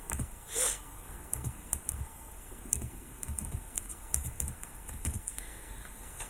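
Computer keyboard typing: a run of irregular key clicks, each with a soft low thump, as a short word is typed.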